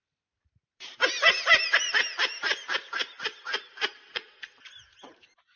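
A burst of high-pitched laughter, a rapid ha-ha-ha of about four pulses a second, starting about half a second in and fading away over some four seconds.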